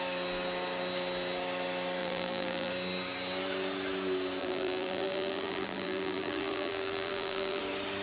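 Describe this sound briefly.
Bissell PowerForce Helix upright vacuum cleaner running on carpet: a steady motor hum with a thin high whine.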